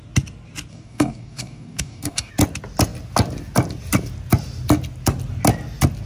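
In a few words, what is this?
mortar and pestle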